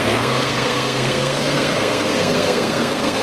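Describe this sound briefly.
Mud-bog truck engine running hard in a dirt pit.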